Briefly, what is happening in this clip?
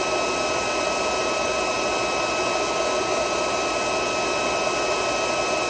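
A 1000 W magnetic induction heater running steadily as its coil heats a rusty nut: an even fan-like hiss with a steady high whine.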